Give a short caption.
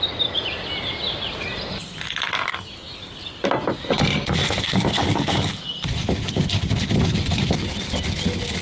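A kitchen knife slicing raw beef on a wooden cutting board, with scattered scrapes and knocks of the blade on the board.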